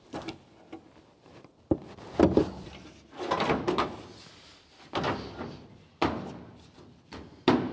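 Steel roof turret skin of a Holden HG ute being set down onto the car body and bumped into position: an irregular series of metal thunks and clanks, each with a short ring after it.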